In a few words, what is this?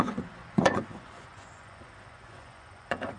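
cordless drill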